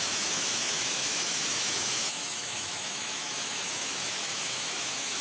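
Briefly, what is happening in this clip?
Pressure cooker's weight valve venting steam in one long, loud, steady hiss: the cooker's 'whistle', a sign that it is at full pressure.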